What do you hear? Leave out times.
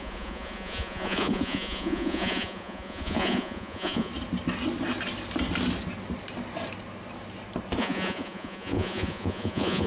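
Parts of a disassembled DeWalt DCH273 rotary hammer being handled on a wooden table: plastic and metal housing pieces clicking and knocking as they are moved and fitted.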